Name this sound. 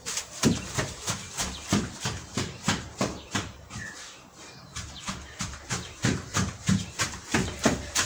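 person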